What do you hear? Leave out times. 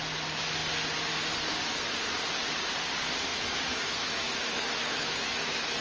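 Steady rush of running, splashing water.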